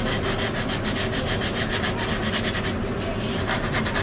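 Hand sanding along a seam on a resin scale-model aircraft fuselage: quick back-and-forth rubbing strokes of abrasive on resin, easing off briefly about three seconds in, as the seam is sanded flush.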